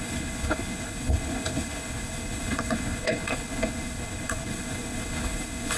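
Scattered small clicks and taps from hands handling fine magnet wire on a coil form held in a drill chuck, with one sharper click about three seconds in and no motor running.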